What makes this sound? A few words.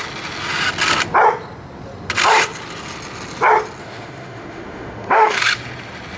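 dog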